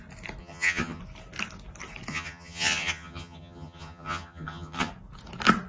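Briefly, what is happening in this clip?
A dog chewing and crunching food held to its mouth by hand.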